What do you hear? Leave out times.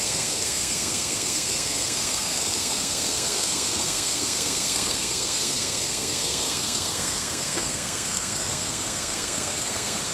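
Shallow river rushing over rock ledges and small rapids: a steady wash of flowing water.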